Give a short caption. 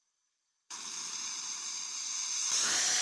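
Small amateur liquid-fuel rocket engine burning alcohol-water with gaseous oxygen.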